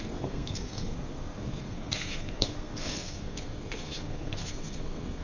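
Paper and craft materials being handled: faint, scattered rustles and light clicks, the busiest stretch about halfway through.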